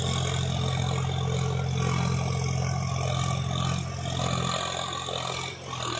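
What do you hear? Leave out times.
Swaraj 735 FE tractor's three-cylinder diesel engine running under load as it hauls a fully loaded trolley of soil, a steady low drone.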